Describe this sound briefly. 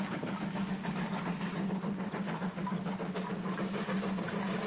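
Steam-hauled passenger train running past.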